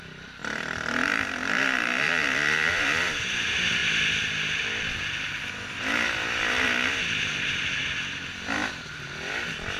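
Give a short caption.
KTM 250 dirt bike engine revving hard, its pitch climbing and falling again and again as the rider works the throttle through the gears, with wind rushing over the microphone.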